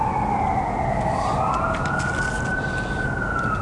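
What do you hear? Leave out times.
A siren wailing.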